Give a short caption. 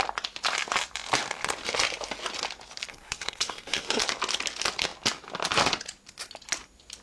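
Paper and cardboard packaging crinkling and rustling as hands work in an opened Apple Component AV Cable box.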